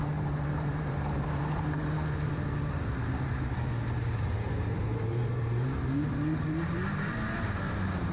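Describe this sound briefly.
Snowmobile engine running under way.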